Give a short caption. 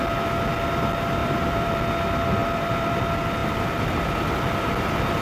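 Military helicopter in flight, heard from inside the cabin.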